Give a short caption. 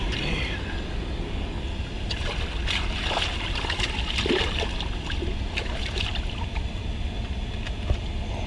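A channel catfish splashing in the shallows as it is landed by hand.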